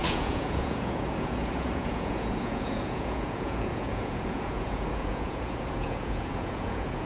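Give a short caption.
Steady low rumble of road and wind noise while riding a bicycle.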